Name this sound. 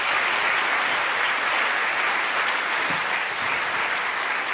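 audience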